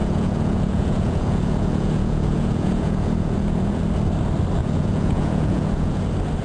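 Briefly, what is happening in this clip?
Motorcycle riding at speed: a steady rush of wind on the microphone mixed with the engine and road noise.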